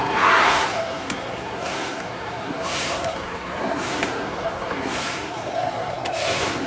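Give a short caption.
A steady mechanical hum holding two even tones.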